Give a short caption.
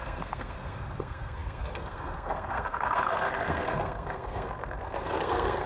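Riderless skateboard on 60mm urethane wheels rolling on smooth concrete across a bowl and up the far wall.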